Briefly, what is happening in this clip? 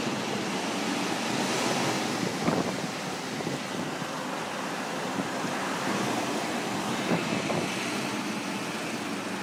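Kubota tractor's diesel engine running while its towed C&N Bug Vac, an insect vacuum for sucking lygus bugs off crop rows, draws a loud rush of air.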